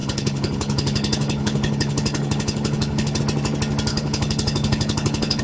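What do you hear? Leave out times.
Yard-Man leaf vacuum and mulcher's small four-stroke engine running steadily now that it starts again after the stale gas was flushed out.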